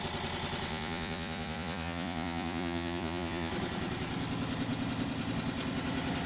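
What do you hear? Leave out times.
1962 Ford Econoline pickup's inline-six engine idling steadily.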